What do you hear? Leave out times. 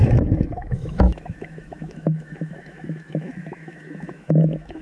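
A scuba diver breathing underwater.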